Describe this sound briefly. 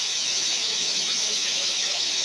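Steady high hiss of metalworking on steel pipe.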